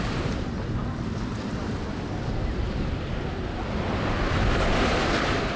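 Waves washing onto a sandy beach, one swelling louder about four and a half seconds in, with wind rumbling on the microphone.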